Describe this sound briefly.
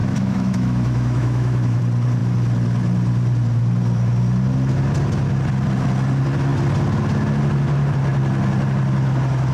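Classic Aston Martin DB5's straight-six engine running at a low, steady idle as the car creeps along at walking pace.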